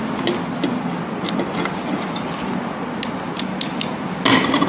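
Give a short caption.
Small metal screws and a T-handle hex key clicking and clinking against a scooter's seat-mount plate as the mounting screws are fitted and turned. The clicks come in three short clusters.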